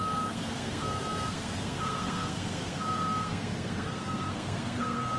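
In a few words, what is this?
reversing alarm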